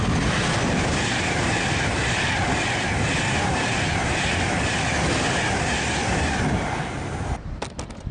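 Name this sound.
train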